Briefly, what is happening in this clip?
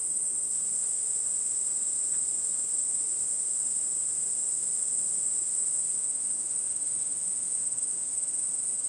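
A few faint bird chirps.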